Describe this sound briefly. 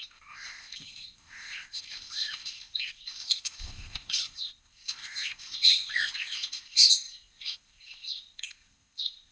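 A mixed aviary flock of zebra finches, budgerigars and a cockatiel chirping and calling over one another in a constant stream of short calls.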